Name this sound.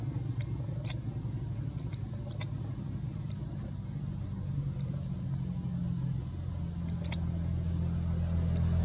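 engine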